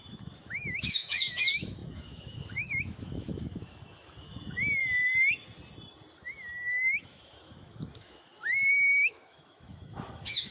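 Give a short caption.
Alexandrine parakeet whistling: a string of clear whistles, each a quick upward hook into a held note.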